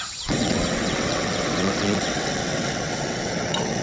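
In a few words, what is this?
camping stove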